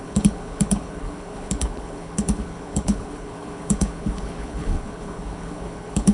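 Computer mouse clicking about eight times at an uneven pace, each click a quick pair of ticks from press and release, as numbers are entered on an on-screen calculator. A faint steady hum lies underneath.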